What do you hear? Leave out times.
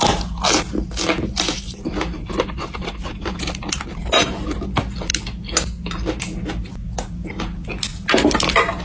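Close-up crunching and chewing of raw chili peppers, crisp bites and mouth clicks.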